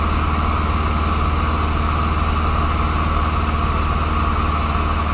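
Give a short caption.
Cessna 150's Continental O-200 four-cylinder engine and propeller running steadily in flight, heard from inside the cockpit: a constant drone with a steady high tone above it.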